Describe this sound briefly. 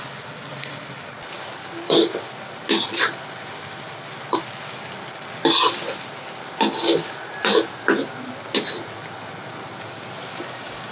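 Metal spatula scraping and clanking in a wok while prawn curry fries with a steady sizzle.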